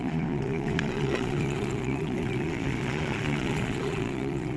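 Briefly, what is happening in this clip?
Steady motor hum made of several held tones that waver slightly, running evenly throughout, over a soft hiss.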